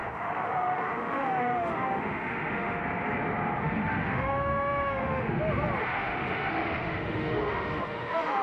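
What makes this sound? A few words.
jet aircraft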